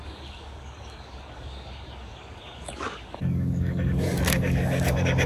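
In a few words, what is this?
dog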